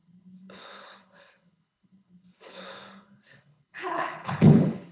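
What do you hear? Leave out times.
A person breathing hard from exertion during a workout.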